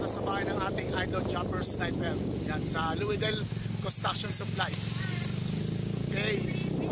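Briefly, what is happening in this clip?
A small motorcycle engine running at road speed, with wind buffeting the microphone.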